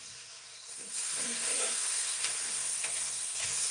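Hot stainless steel skillet of vegetables sizzling as a spoonful of broth hits it, the hiss starting suddenly about a second in and holding steady, with a wooden spoon stirring and scraping the pan bottom: deglazing the skillet.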